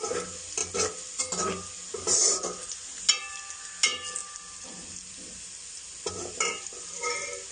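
Sliced onion frying in hot oil in an aluminium pot, sizzling as it starts to brown, while a perforated metal skimmer stirs it, scraping and clinking against the pot with a ringing tone. The stirring pauses briefly about two thirds of the way through.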